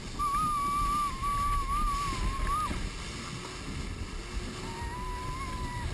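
Snowmobile engine whining as it tows a canoe over packed snow, its pitch wavering, fading out about two and a half seconds in and returning a little lower near the end. Under it, a steady rumble from the hull sliding on the snow, with wind on the microphone.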